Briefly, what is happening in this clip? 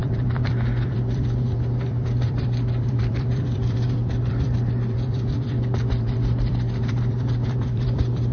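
Stiff paintbrush dry-brushing and dabbing paint into canvas coverall fabric: a faint, continuous scratching with many small ticks, over a steady low hum.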